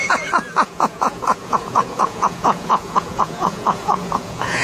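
A man laughing in a fast, even run of 'ha's, about five a second, each one dropping slightly in pitch. The laughter stops near the end as a rush of noise rises.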